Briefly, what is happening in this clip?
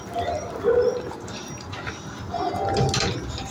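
Shelter dogs whining faintly in a few short, high notes.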